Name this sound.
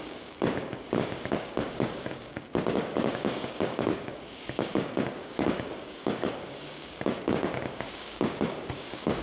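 keyboard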